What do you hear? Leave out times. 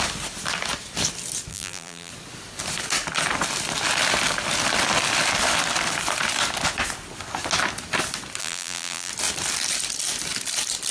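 Plastic packaging (a poly mailer, a plastic shopping bag and a clear bag) crinkling and rustling as it is handled and opened.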